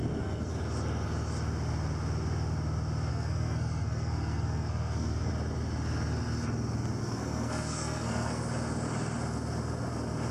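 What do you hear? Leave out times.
Tractor engine towing a passenger trailer.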